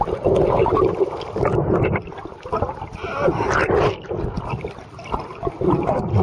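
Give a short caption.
Muffled water sloshing and gurgling as heard by a camera held underwater.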